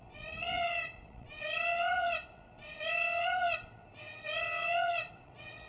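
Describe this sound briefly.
Peacock calling.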